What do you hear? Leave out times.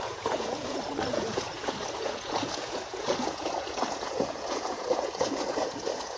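Muddy water sloshing and splashing as a pair of bullocks wade through a flooded paddy field, dragging a wooden board that churns the mud. A steady run of small, irregular splashes.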